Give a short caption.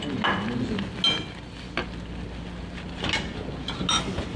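Wooden spatula stirring a cream sauce in a stainless steel saucepan, scraping the pan with scattered knocks and clicks against its sides.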